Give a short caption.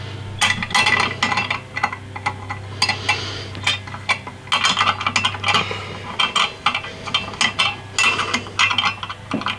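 Small steel bolts and clamp plates being fitted and snugged down on a Garrett GTX3582 turbocharger's compressor housing with a wrench.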